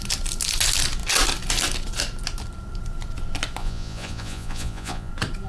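Upper Deck Series 1 hockey trading cards being flipped through by hand, one card slid off the stack after another: a run of quick dry clicks and snaps, busiest and loudest about half a second in, then sparser.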